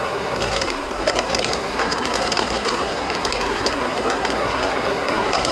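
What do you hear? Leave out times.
Car interior road noise: tyres rolling on concrete pavement with a steady low engine hum, growing slightly louder as the car speeds up, with irregular light ticks throughout.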